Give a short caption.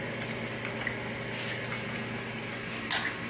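An egg frying in a pan: a steady sizzle over a low hum, with a few sharp taps.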